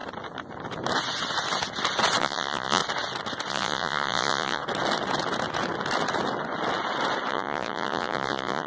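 Storm wind rushing over the microphone and buffeting it, with many short crackles as gusts hit it.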